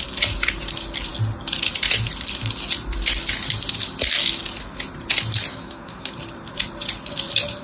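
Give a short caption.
Utility knife blade cutting into a ball of pressed, dry soap crumbs: crunchy crackling and scraping in irregular runs, with a few louder crunches along the way.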